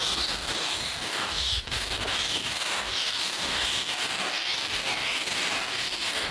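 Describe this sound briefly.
Footsteps crunching and scraping through packed snow, an irregular run of short strokes over a steady hiss.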